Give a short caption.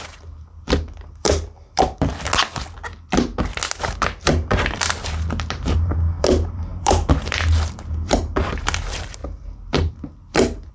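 Clear slime mixed with makeup highlighter and glitter being squished, poked and folded by hand.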